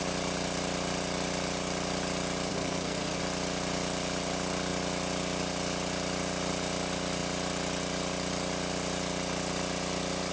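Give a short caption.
Small engine of a water pump running steadily, pumping water out of a lake.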